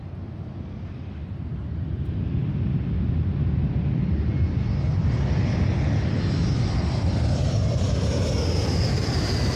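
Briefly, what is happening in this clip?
Two jet airliners passing low overhead on final approach, one after the other.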